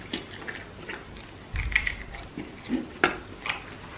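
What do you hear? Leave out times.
Close-miked eating: chewing and biting food.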